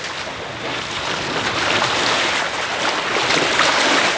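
Sea water rushing and splashing past the hulls of a sailing catamaran under way, a steady hiss that grows louder about a second in.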